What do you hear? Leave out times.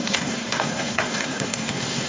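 Small fish (smelt) frying in hot oil in a frying pan, a steady low sizzle.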